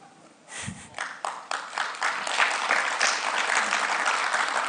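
Audience applauding: a few scattered claps about a second in, swelling within a second or so into steady applause.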